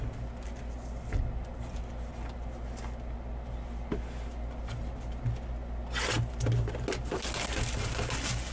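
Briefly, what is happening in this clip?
A sealed trading-card hobby box and its packs being torn open by hand.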